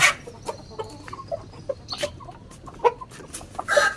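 Chickens clucking in short, scattered calls. Near the end a longer, steady-pitched call starts up.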